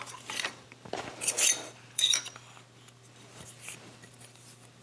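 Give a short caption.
Steel tooling and a small steel part clinking against the cast-iron milling-machine vise and drill chuck as they are handled, with a few sharp clanks.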